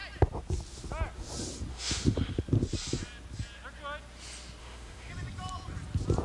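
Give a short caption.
Distant shouts and calls from soccer players across the field, with a few sharp knocks, over a steady low rumble at the field microphone.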